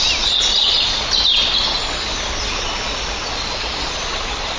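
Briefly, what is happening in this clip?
Fish fillets frying in hot oil in a nonstick pan: a steady sizzle with clusters of small crackles and pops that come and go.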